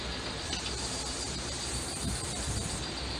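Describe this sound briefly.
A steady, loud whirring drone with a faint high whine held throughout. A few light metallic clicks from hand tools working on the front-suspension ball joint are heard over it.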